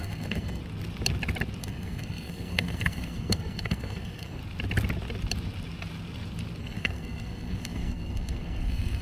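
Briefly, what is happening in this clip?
Loaded touring bicycle riding over a sandy, gravelly dirt track: a steady low rumble of tyres on the rough surface and wind on the microphone, with scattered clicks and rattles as the bike goes over bumps.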